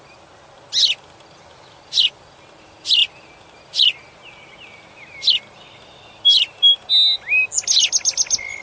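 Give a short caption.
Birds chirping.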